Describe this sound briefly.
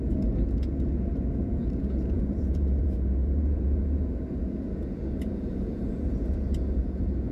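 Steady low rumble of a car's engine and tyres while driving along a paved road, heard from inside the cabin.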